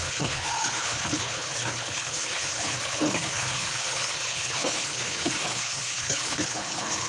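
Chopped roast pork (lechon) sizzling in a wok as it is sautéed with garlic and onion. A metal spatula stirs it, scraping and clinking against the pan every second or two.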